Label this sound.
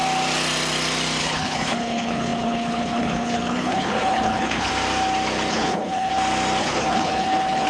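log splitter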